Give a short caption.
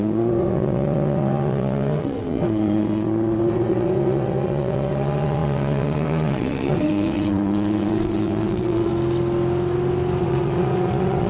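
Car engine accelerating hard through the gears. The pitch climbs in each gear and drops back at each upshift.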